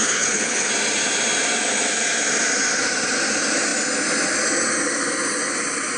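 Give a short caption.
Small turbine jet engine of an RC jet model running on the ground, a steady whine.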